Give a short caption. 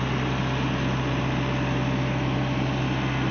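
Sany SY55C mini excavator's diesel engine idling steadily, with no change in speed.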